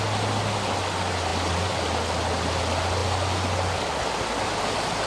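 Water from a canal lock flush pouring and rushing in a steady, continuous stream.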